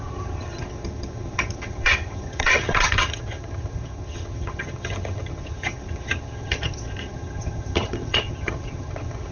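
Scattered light clicks and knocks of dishes and a bottle being handled on a dining table, the loudest cluster about two and a half seconds in, over a steady low hum.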